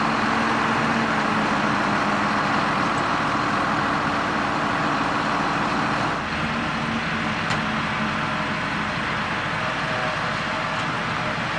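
John Deere tractors pulling forage wagons, their diesel engines running steadily. There is a single sharp click about seven and a half seconds in.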